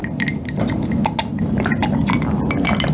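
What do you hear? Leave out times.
Ice clinking against a glass mug of iced americano as it is drunk from: a scattering of small, light clicks.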